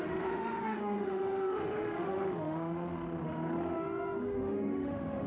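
Several dirt-track race car engines running hard around the speedway, overlapping, their pitches rising and falling as the cars accelerate and lift through the turns.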